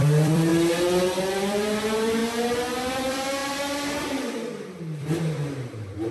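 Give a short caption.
High-compression Honda K24 four-cylinder race engine revving under load on a chassis dyno.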